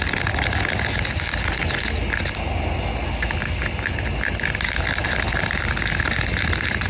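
Wooden craft stick stirring epoxy resin in a mixing cup, scraping and clicking against the cup's sides and bottom in quick, irregular strokes, with a brief pause about three seconds in.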